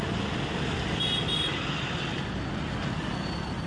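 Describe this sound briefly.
Steady low rumble of street traffic.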